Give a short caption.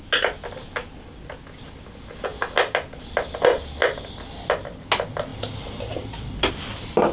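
Irregular clicks, knocks and short scrapes of a small hand tool and carved wooden puppet parts being handled and worked by hand.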